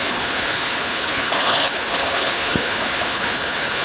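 Pet rabbit softly grinding its teeth (tooth purring) while being stroked, the sign of a happy, relaxed rabbit. Faint, with two short buzzy bouts about halfway through.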